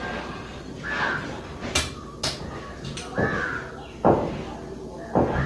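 Crows cawing from time to time, harsh calls falling in pitch, about one every two seconds. Two sharp clicks come a little over one and a half seconds in.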